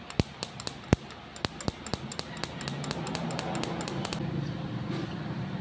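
Ignition sparks snapping from a motorcycle coil's high-tension lead to a grounded metal bracket in a CDI spark test: a run of sharp clicks, about four a second, stopping about four seconds in. A low hum comes up behind them around halfway.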